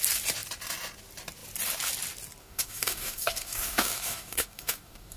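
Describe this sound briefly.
Ferrocerium rod scraped to throw sparks onto a dry skeletonised 'ghost leaf' tinder bundle: a run of short rasping scrapes, with crinkling as the flash tinder catches and flares up.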